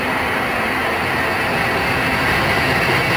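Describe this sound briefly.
Boeing 707-138B's four Pratt & Whitney JT3D turbofan engines at takeoff power. The jet noise grows steadily louder as the airliner accelerates down the runway on its takeoff roll.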